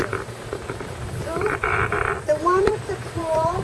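A person's voice making short, indistinct sounds that glide up and down in pitch in the second half, after a brief burst of hiss about halfway through.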